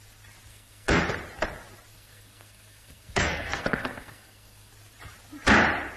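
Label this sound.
axe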